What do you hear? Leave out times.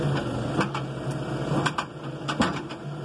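Case 580ST backhoe loader's diesel engine running steadily as the machine is driven.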